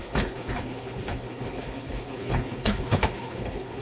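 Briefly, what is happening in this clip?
Floured hands patting and pressing biscuit dough flat on a wooden cutting board.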